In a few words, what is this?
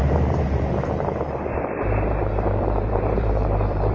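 drone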